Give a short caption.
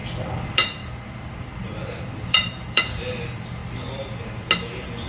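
Metal spoon clinking against the rim of a round baking pan as oil and butter are scooped from the edge.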